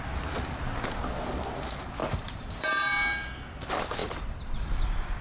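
A sharp metallic clang about halfway through that rings on for most of a second, as a metal part of the mini bike or a tool is knocked. A couple of duller knocks and thuds follow as the bike and its wood-and-cardboard crate packing are shifted.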